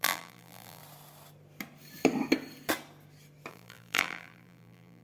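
Ground coriander being sifted in a metal wire-mesh sieve: the sieve is shaken and knocked in about six short rasping, rattling strokes, over a faint steady hum.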